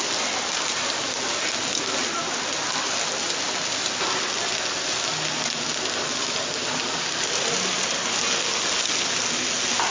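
Takoyaki batter sizzling in a hot takoyaki griddle pan: a steady hiss full of small, quick crackles.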